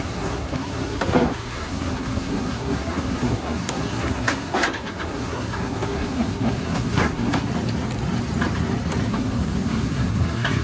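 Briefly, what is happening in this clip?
Jaw rock crusher running steadily, with a loud mechanical drone. Several sharp cracks of rock breaking in the jaws stand out.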